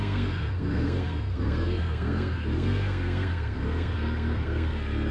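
Can-Am ATV engine being ridden through mud, its pitch rising and falling repeatedly as the throttle is worked on and off.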